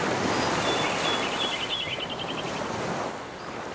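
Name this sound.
ocean waves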